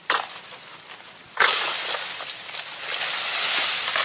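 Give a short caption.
Egrek, a long-poled oil palm harvesting sickle, hacking at palm fronds and fruit-bunch stalks: a string of sharp cuts and knocks.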